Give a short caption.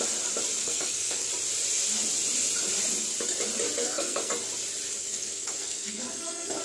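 Boiled chickpeas and potato pieces sizzling in hot oil in a kadai.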